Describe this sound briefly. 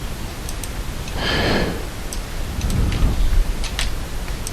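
Computer mouse clicks.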